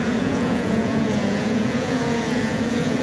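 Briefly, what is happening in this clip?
Several dirt-track race cars running hard around the speedway, a continuous loud engine drone whose pitch keeps rising and falling as the cars accelerate and pass.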